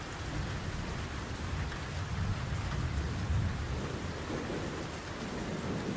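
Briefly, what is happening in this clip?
Steady heavy rain hissing on the ground and roof.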